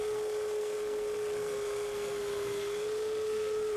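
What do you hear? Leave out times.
Festool Kapex sliding miter saw motor spinning up to a steady, loud whine while the blade makes a 45° miter cut through a small piece of wooden trim molding.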